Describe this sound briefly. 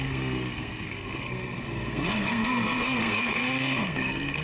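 Yamaha Banshee's twin-cylinder two-stroke engine being ridden hard, revving up and dropping back again and again as it accelerates through the gears.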